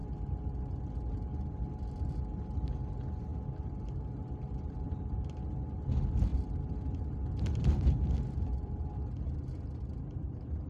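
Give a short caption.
Car interior while driving slowly on a rough town road: steady low engine and road rumble with a faint whine that drifts slowly in pitch. A few brief knocks and rattles along the way.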